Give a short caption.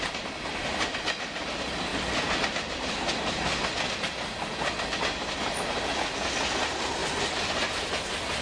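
Freight train cars rolling past at steady speed, their wheels clicking repeatedly over the rail joints.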